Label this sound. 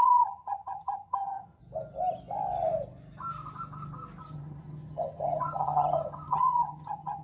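zebra dove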